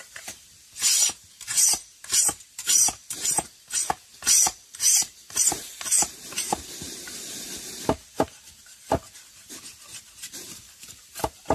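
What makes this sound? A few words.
scraping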